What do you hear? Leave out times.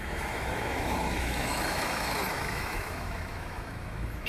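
Road traffic passing on a wet road.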